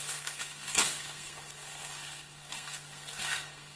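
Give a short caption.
Rustling and shuffling of a padded coat and plastic shopping bags being handled, over a low steady hum.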